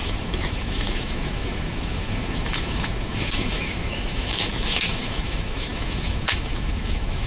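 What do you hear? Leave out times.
Small black plastic phone tripod and clamp phone holder being handled: irregular sharp plastic clicks and snaps, with light rustling of plastic packaging between them.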